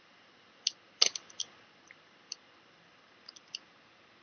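Lock pick and tension wrench clicking in a Cisa Logo Line pin tumbler lock during single pin picking: small, irregular metal clicks as the pins are pushed up and set, the loudest a quick cluster a little over a second in.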